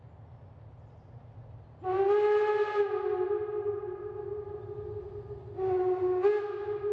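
Narrow-gauge steam locomotive sounding its steam whistle in two long blasts, the second stepping up slightly in pitch shortly after it starts, over the low rumble of the approaching train. The blasts answer a 'P' whistle board (Pfeiftafel), the signal to whistle ahead of a level crossing.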